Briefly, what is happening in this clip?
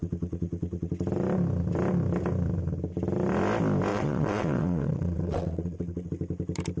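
Suzuki Raider 150's single-cylinder four-stroke engine running steadily at idle through an aftermarket OPBR exhaust.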